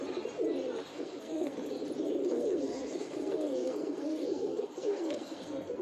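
A flock of domestic pigeons cooing together: many low, warbling coos overlapping with no break.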